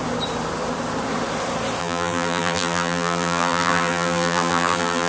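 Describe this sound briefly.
Honeybees buzzing in a steady swarming drone close around the microphone.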